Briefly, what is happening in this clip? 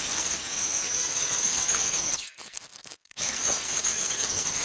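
Electric random orbital sander sanding a Douglas fir block.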